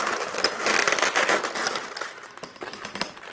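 Inflated latex twisting balloons rubbing and creaking against each other and against hands, a run of small crackles and squeaks that fades toward the end.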